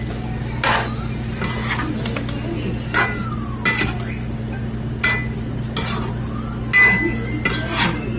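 A metal utensil stirring chicken in a pot, clinking and scraping against the pot about ten times at irregular intervals, over a steady low hum.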